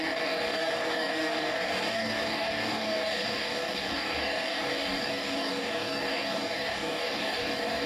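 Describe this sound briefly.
Tetras ultralight aircraft's engine and propeller droning steadily in flight, with a rush of airflow over the camera.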